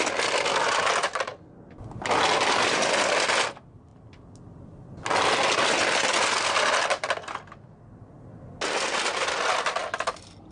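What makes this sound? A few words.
toy truck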